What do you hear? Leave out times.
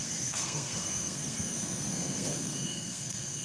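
Insects calling on a mountainside: a steady high-pitched buzz that does not let up.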